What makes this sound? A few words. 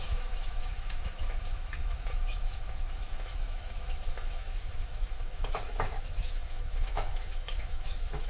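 frying oil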